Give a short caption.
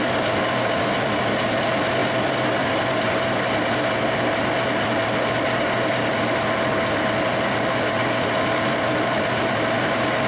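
Metal lathe running in back gear under power feed while a bump-type knurler's two rolls press into a spinning aluminum bar: a loud, steady, noisy gear whine with a constant pitch.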